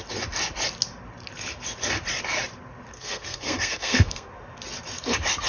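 Kitchen knife cutting lean pork into small cubes on an end-grain wooden chopping board: quick runs of knife strokes hitting the board, broken by a few short pauses, with one heavier thump about four seconds in.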